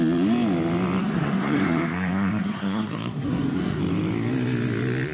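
Motocross dirt bike engines running on the track, their pitch rising and falling as the riders work the throttle.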